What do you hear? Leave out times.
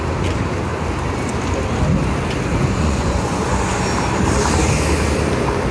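Steady outdoor background noise with a low rumble and wind on the microphone.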